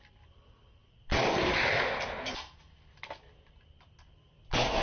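Two suppressed shots from a Romarm Cugir Mini Draco 7.62×39 AK pistol, about three and a half seconds apart. Each is a sharp report that trails off over about a second.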